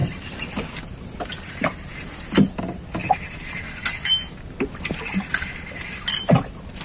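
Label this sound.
fishing reel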